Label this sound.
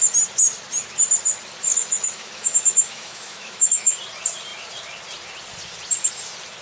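insect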